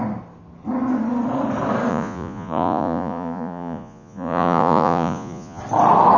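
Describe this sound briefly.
Dogs growling while tugging on a toy in play.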